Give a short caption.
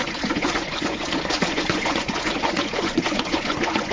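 Lidded pint glass jar of oil-and-vinegar vinaigrette shaken hard, the liquid sloshing rapidly, to emulsify the dressing.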